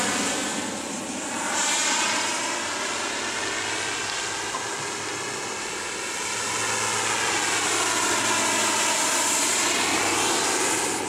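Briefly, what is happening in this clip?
Hughes 500 helicopter flying past in repeated passes.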